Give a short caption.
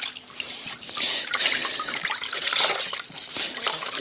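A cloth being rinsed and wrung out by hand in a bucket of water: irregular splashing, trickling and dripping.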